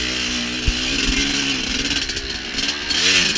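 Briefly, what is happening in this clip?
Dirt bike engine revving up and down again and again as it is ridden over rough trail. A few sharp knocks break in along the way.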